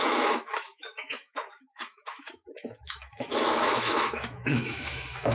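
A person slurping udon noodles: a loud slurp right at the start, then small chewing clicks, then a second long slurp from the bowl of dipping sauce about three seconds in.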